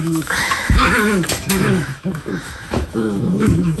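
Dalmatians whining and grumbling, a run of short bending calls about every half second.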